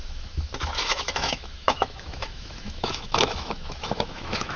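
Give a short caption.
A spoon scraping and clicking against the plastic tray of a self-heating ramen-and-rice ration as the food is stirred: irregular scrapes and light clicks in a few bunches.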